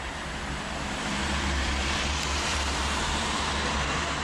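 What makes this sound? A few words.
background noise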